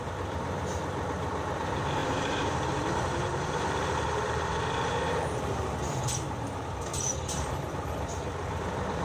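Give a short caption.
Nissan Diesel city bus heard from the floor inside the cabin.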